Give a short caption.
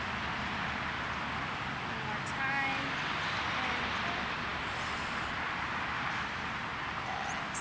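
Steady outdoor background noise of distant road traffic, holding at an even level, with a few faint short pitched sounds scattered through it.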